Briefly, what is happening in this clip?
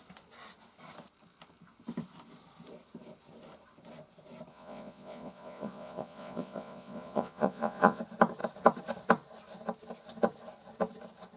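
Hand screwdriver driving small screws through metal hanging brackets into a wooden shelf.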